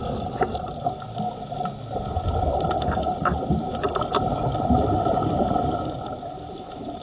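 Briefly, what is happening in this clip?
Underwater sound on a scuba dive.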